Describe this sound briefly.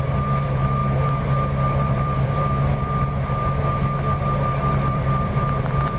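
Cabin noise of a Bombardier CRJ-900 regional jet taxiing: a steady low engine hum with a constant high whine from its rear-mounted GE CF34 turbofans at low power.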